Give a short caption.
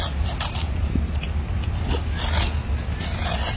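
Remote-control toy motorcycle running across a rubber court, under a steady low rumble of wind on the microphone, with scattered light clicks.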